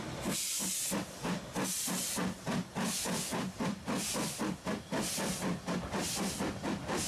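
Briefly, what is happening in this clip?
Steam locomotive starting away.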